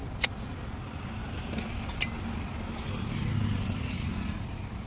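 Steady road-traffic rumble with a vehicle swelling past about three and a half seconds in. Two sharp clinks of a steel spoon against steel spice tins and a bowl.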